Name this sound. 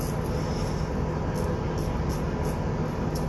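razor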